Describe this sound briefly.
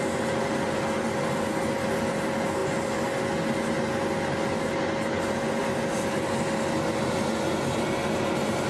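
RUKA 1610-CCD CO2 laser fabric cutter running while it cuts, a steady machine drone with a constant hum and no breaks.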